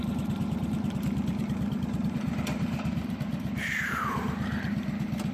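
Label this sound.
tractor engine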